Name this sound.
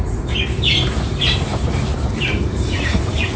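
chicken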